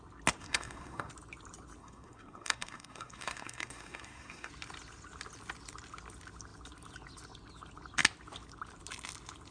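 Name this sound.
dry ice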